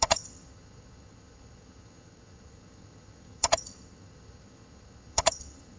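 Computer mouse button clicks: three sharp clicks, each a quick press-and-release, the first almost at once and the other two a little under two seconds apart later on, with a few faint ticks between them.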